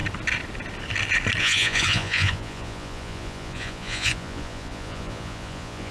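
Brief rustling and crackling in dry grass and dead leaves, in a few short irregular bursts. The loudest comes about one and a half seconds in and a shorter one follows a couple of seconds later.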